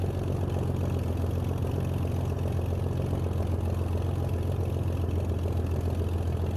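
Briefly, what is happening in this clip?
Corvair air-cooled flat-six aircraft engine running steadily on its first run, turning the propeller directly.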